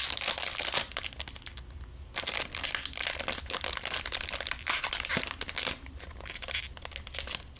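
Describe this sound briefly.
Foil trading-card pack wrapper crinkling and tearing as it is ripped open and handled, in several long bouts of crackly rustling.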